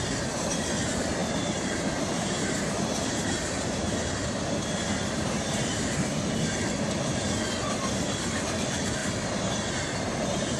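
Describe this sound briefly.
Florida East Coast Railway freight cars (gondolas and hoppers) rolling past close by: a loud, steady rumble of wheels on rail, with faint high, steady tones riding over it.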